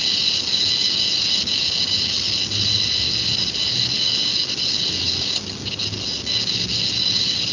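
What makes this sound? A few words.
background hiss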